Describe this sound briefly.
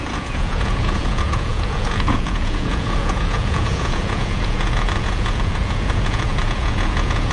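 Steady wind rumble on an action camera's microphone as the bicycle rides along, surging in places.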